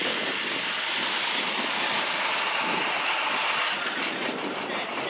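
Steady traffic noise from cars and pickup trucks passing on a road, swelling gently and easing off again, with a brief louder burst right at the start.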